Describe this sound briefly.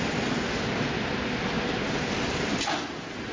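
Automatic welded wire mesh panel machine at work.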